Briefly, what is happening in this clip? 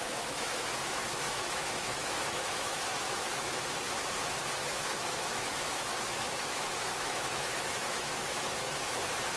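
Artificial waterfall: a narrow stream of water pouring from a ledge and splashing into a shallow pool, a steady, unbroken rush of water.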